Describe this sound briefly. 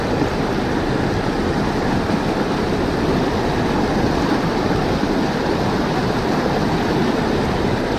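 River water rushing over a low rock ledge in a small rapid.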